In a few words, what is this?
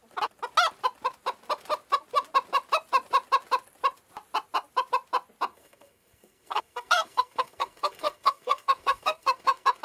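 chicken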